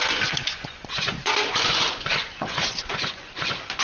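Runs of rapid, sharp clicks over a patchy rustling hiss: an airsoft rifle firing and its BBs striking, with a dense run in the first half-second and another about one and a half seconds in.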